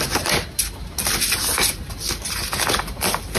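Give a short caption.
UK polymer banknotes being handled and slipped into plastic binder envelopes by hand: faint rustling with scattered soft crinkles and clicks.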